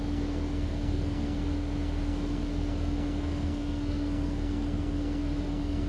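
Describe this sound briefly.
Inside the cabin of a New Flyer C40LFR natural-gas transit bus: the engine and drivetrain drone steadily, with a constant hum tone over a low rumble that does not rise or fall.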